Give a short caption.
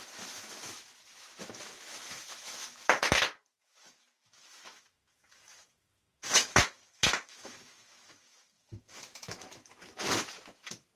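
Bubble wrap and brown packing paper rustled and crinkled by hand in a cardboard box, in irregular bursts with a few louder sharp crackles.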